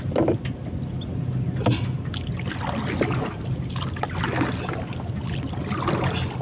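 Two sharp knocks on a small boat's hull, then splashing as a paddle is slapped into the sea over the side, under a steady low hum.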